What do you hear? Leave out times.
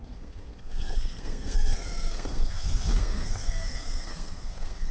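Traxxas TRX-4M micro crawler with a Furitek Komodo brushless motor crawling over rocks.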